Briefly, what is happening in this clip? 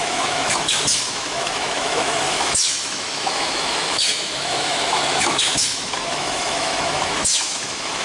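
Four-nozzle high-viscosity sauce filling machine running through its fill cycle.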